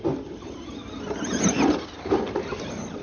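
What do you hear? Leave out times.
Stock Tamiya electric RC cars running on 2S LiPo over a dirt track, motor whine and tyres scrabbling on dirt, with scattered light knocks.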